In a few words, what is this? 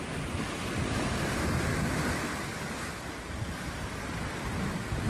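ocean surf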